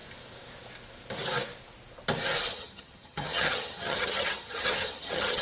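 A spoon stirring wort in a pot, scraping against the pot in repeated strokes, while thick liquid malt extract is mixed in. The strokes start about a second in and settle to about two a second.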